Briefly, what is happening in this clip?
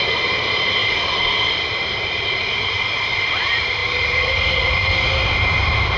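F-15 fighter jet's engines whining with steady high tones and a building rumble.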